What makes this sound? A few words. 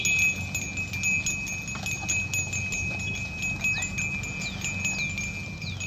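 cattle bells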